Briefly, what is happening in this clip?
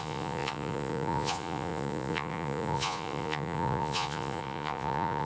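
Power hammer pounding red-hot steel between its dies: a fast, continuous run of metallic blows.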